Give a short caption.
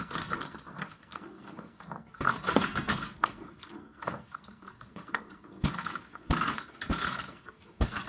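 Boxing-gloved punches landing on an Everlast heavy bag in runs of quick blows with short pauses, the bag's metal hanging hardware jingling with each hit.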